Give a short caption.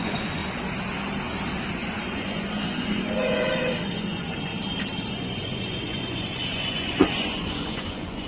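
Steady road traffic noise.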